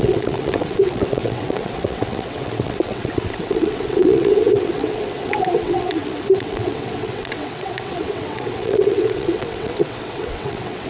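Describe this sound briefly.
Muffled underwater sound from a camera in a waterproof housing hanging on a rope: a low, shifting rumble of water moving around the housing, with scattered sharp clicks and knocks.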